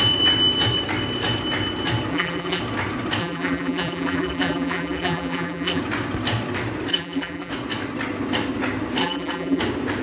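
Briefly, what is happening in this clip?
Traditional stone flour mill grinding wheat.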